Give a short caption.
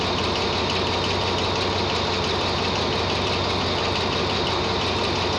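Diesel locomotive engine idling steadily.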